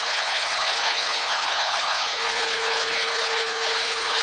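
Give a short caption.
A handheld rotary grinder running steadily with a constant mid-pitched hum, its hiss of abrasion on the surface of a metal sculpture.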